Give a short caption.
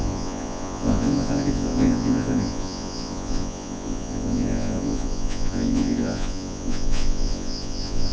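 Night insects, crickets, trilling steadily at a high pitch over the footsteps and rustle of someone walking.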